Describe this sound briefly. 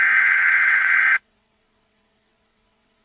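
Emergency Alert System broadcast tones.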